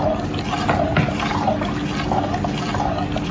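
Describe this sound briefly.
Metal spoon stirring pumpkin punch in a stainless steel bowl: the liquid sloshes and the spoon clinks against the bowl's side again and again.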